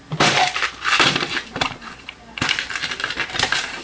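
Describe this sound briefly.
Clicks and light clatter from a fingerboard's small metal trucks and parts being handled and worked off the deck. The sounds come in irregular bunches with short pauses between.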